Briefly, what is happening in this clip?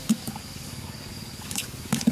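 A steady high insect drone with scattered sharp clicks and knocks.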